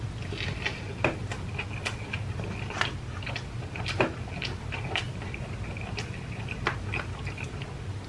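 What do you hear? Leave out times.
A man chewing and biting food close to the microphone: smacking and clicks at irregular moments over a steady low hum.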